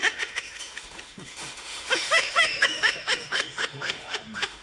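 A person snickering and giggling in quick, high-pitched pulses, several a second.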